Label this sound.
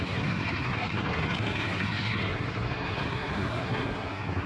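vehicle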